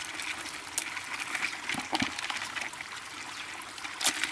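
Water trickling steadily, with a few sharp clicks and taps from freshwater crabs clambering over one another in a plastic bucket.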